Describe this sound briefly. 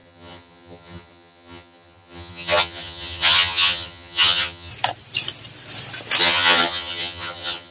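Dry leaves and twigs rustling and crackling as a hand waves and handles them over a fire pit's ashes, with irregular sharp snaps and flaps.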